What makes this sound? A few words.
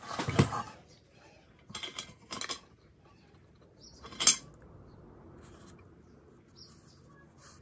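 angle grinder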